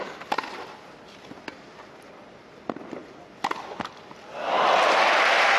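Tennis ball struck by rackets during a rally, a handful of sharp pops spread over the first four seconds, then crowd applause breaks out loudly about four and a half seconds in and holds.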